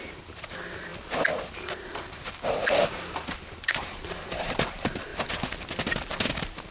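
Young horse's hooves moving over a sand paddock: a few sharp knocks in the first four seconds as it walks, then quicker, softer hoofbeats as it picks up into a trot and canter.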